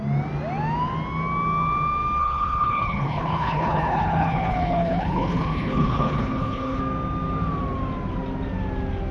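Fire engine siren wailing: it rises to a high held note, falls slowly, then rises and falls again, over a steady low engine hum.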